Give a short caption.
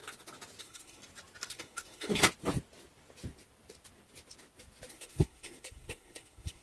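Thin plastic drink bottle being handled and cut with scissors.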